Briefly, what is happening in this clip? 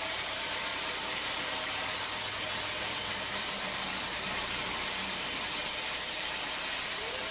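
Band sawmill running steadily, its blade sawing teak slabs into boards.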